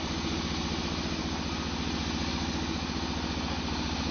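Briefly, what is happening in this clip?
Sawmill band saw running steadily while it cuts through a teak log: a continuous machine drone with a hiss from the blade in the wood.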